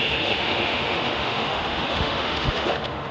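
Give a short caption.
G-scale model freight train running on garden track, hauled by a Canadian Pacific FA-1 diesel model.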